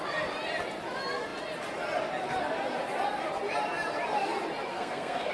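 Crowd chatter: many voices talking at once in a large hall, with no single voice standing out.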